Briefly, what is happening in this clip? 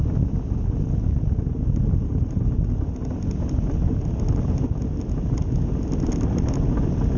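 Ice boat's steel runners rumbling and hissing over lake ice, with wind on the microphone.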